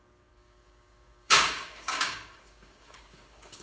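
Two sudden knocks with a brief scraping rustle after each, about a second and a half and two seconds in, then a few faint clicks over a low steady hum.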